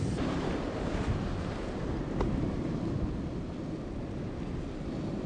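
Wind buffeting the microphone, with waves washing onto a rocky shore.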